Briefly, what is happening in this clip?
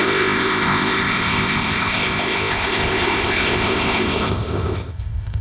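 Aerosol can of expanding spray foam hissing steadily as foam is pushed through its straw nozzle into the gap around a sheet-metal vent sleeve.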